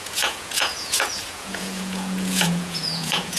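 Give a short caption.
Cleaver chopping fried breaded pieces on a wooden board.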